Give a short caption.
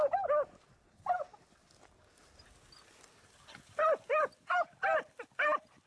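Beagles baying while running a rabbit: rapid, overlapping barks from several hounds.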